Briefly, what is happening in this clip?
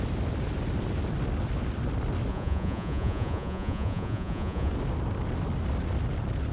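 Steady wind noise on the microphone with the low road and engine rumble of a car driving along a road.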